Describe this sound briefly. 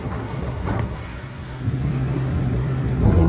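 Beechcraft J35 Bonanza's piston engine and propeller heard from inside the cabin, a loud steady drone during a low pass and climb-out.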